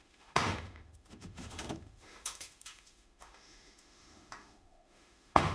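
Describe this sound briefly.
A steel crowbar levers a face brick loose.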